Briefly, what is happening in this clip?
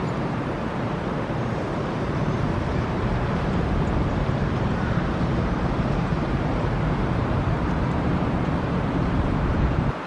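Low, steady rumble of a 1990-built Ro-Ro passenger ferry's engines as it pulls away from the quay, heard across harbour water.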